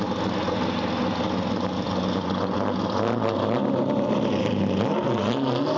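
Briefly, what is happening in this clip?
Chevrolet late model stock car's V8 engine running at a rumbling idle.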